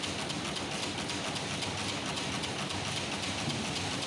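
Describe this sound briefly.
Automated circuit-board assembly machine running: a dense, fast mechanical clatter over a steady hiss.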